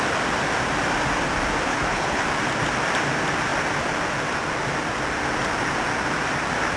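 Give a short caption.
Steady rushing noise of a windstorm, wind blowing through the trees.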